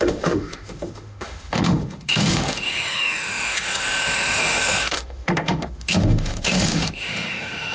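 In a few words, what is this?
electric motor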